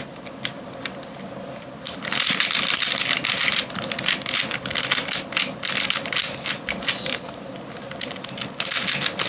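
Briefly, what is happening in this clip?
Plastic 3x3 Rubik's cube being turned by hand.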